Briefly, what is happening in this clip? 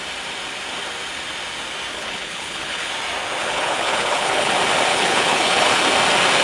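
Orca butane jeweler's hand torch burning with a steady hiss.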